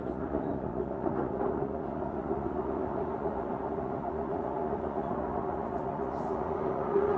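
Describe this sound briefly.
MRT metro train running on its track, heard from inside the carriage: a steady rumble and rush of wheels on rail.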